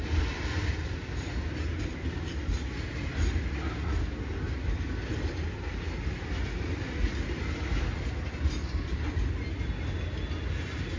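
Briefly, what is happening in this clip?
A goods train of BTPN tank wagons rolls past with a steady low rumble and the clatter of wheels knocking over rail joints.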